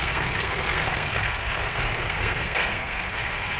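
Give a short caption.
Kitchen faucet running into a stainless-steel sink while lettuce is rinsed by hand in a plastic basket: a steady splashing hiss of water, with three brief louder splashes spread through.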